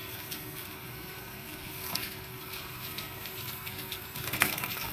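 Boiling water poured from a kettle in a thin stream into a glass bowl of water and glass noodles: a faint, steady trickle.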